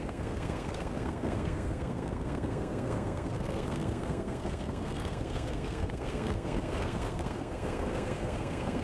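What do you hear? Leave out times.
Steady, loud wind noise buffeting the microphone of a motorcycle riding at highway speed, with the bike's running sound mixed into the rush.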